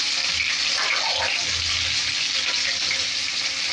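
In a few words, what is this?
frying onions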